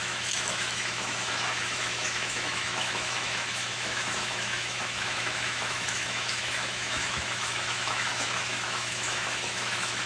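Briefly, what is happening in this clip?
Breaded pork cutlets frying in a pan of hot oil: a steady sizzle with fine crackling that grows slowly louder, over a low steady hum.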